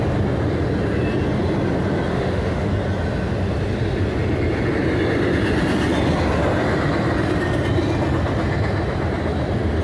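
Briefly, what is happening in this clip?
Cars of a mixed freight train rolling past, steel wheels clattering over the rails in a steady, loud noise.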